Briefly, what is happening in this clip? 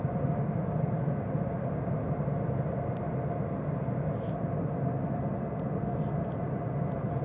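Diesel locomotive engine running steadily, with an even drone and a thin steady whine above it.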